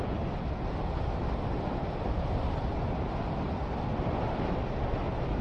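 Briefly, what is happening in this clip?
Steady wind rush buffeting the microphone of a motorcycle ridden at road speed, with engine and tyre noise blended beneath it.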